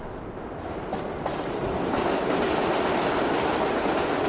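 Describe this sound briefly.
Vintage R33 New York City subway train rolling through an underground station.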